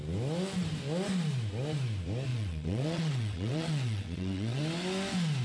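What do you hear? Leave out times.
Kawasaki Ninja 1000 SX inline-four engine revving through Arrow Race Pro slip-on exhausts with the dB killers fitted.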